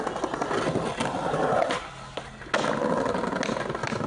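Skateboard wheels rolling over stone paving, with several sharp clacks of the board. The loudest clack comes a little under three seconds in.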